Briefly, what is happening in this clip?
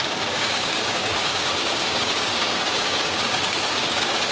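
Model railway freight wagons rolling past close by, their small metal wheels clattering over the track joints in a steady, dense rattle.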